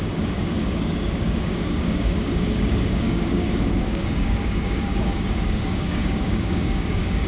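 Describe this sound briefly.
Boeing 737-700 cabin while taxiing, its CFM56-7B turbofan engines at taxi idle: a steady low rumble with a hiss over it.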